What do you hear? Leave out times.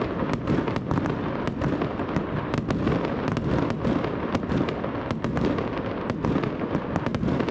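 Aerial fireworks display.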